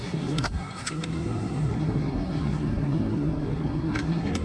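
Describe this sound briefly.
Steady ventilation hum in a parked Boeing 747-400's cabin, with scattered clicks and knocks from passengers getting off.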